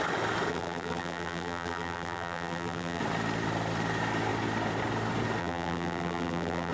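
Helicopter rotor and turbine engine running steadily as the helicopter comes in over a platform's helideck to land.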